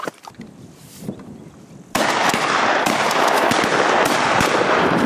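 A rapid volley of shotgun shots from several gunners firing at a pheasant released from the tower: a dozen or so sharp cracks, some overlapping, over about three seconds, starting suddenly partway in, with a loud rushing noise underneath.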